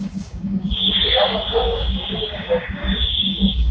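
A steady high-pitched tone that comes in about a second in and holds for about three seconds, over a faint low hum and indistinct background murmur.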